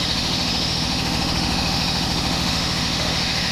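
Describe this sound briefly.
Homemade belt-driven table circular saw ripping jackfruit wood into boards: a steady mechanical drone with a loud hiss of the cut that rises while a board is being fed through and eases between cuts.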